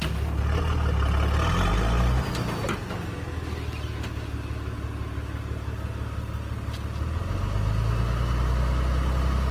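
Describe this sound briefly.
Nissan Patrol's 4.2-litre turbo diesel engine labouring at low revs while rock crawling, rising in several surges of throttle as the tyres scrabble and throw dirt.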